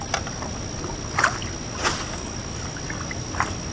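Water lapping against a small fishing boat's hull, with a few faint short slaps, over a low steady rumble.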